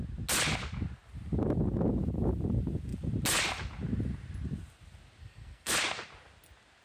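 AR-style rifle fired three times, roughly three seconds apart, each a sharp crack. A low rumbling haze fills the gaps between the first shots.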